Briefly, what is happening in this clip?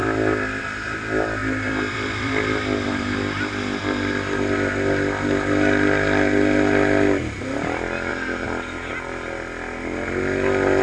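Big-bore Kawasaki Brute Force 840 V-twin ATV with dual Muzzy exhausts revving hard and unevenly while stuck in deep mud, its revs climbing and falling.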